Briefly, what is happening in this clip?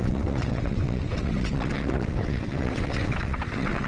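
Enduro mountain bike descending a trail: wind buffeting the microphone over the rush of the tyres on dirt, with frequent clicks and knocks from the bike rattling over rough ground.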